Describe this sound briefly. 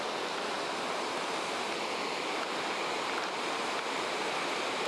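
Steady rushing of river water over rapids, an even, unbroken noise.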